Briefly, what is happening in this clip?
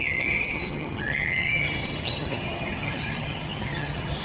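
Birdsong over a steady background hiss.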